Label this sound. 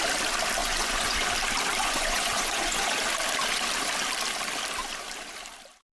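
water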